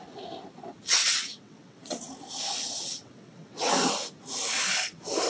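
Fine-tip ink pen scratching across a paper tile as it draws a zigzag: about five short, hissy strokes, the first about a second in, each lasting half a second to a second.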